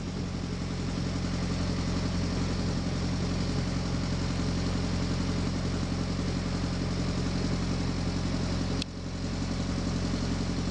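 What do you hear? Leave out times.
A river slow boat's engine running steadily: a loud, even low drone with a constant hiss over it.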